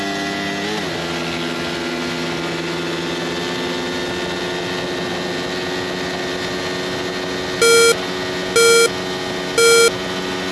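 Small Suzuki GSX-R125 single-cylinder motorcycle engines idling steadily together. From about 8 s in, four loud short beeps sound one second apart as a start countdown.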